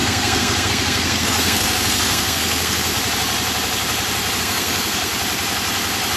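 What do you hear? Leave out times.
Sawmill machine running and cutting a wooden board lengthwise into thin planks.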